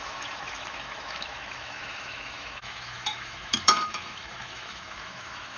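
Chicken pieces sizzling in a hot pan in their just-added soy-sauce marinade, a steady frying hiss. About three and a half seconds in come a few sharp knocks, the loudest as the glass baking dish is set down.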